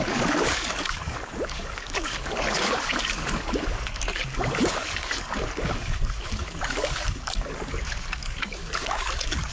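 Water splashing and trickling around a sea kayak under way: paddle strokes and water running off the blades, as an irregular run of small splashes.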